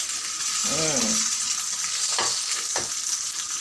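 Onions, tomatoes and green chilies frying in soybean oil in a wok, with a steady sizzle. A short rising-and-falling tone comes about a second in, and two sharp knocks come in the second half.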